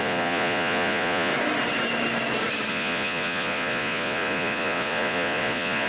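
Breville multi-speed centrifugal juicer running with a steady motor whine and a high tone. From about one and a half seconds in there is a rasping crackle as pineapple and ginger pieces are pressed down the feed chute onto the spinning cutting disc and shredded.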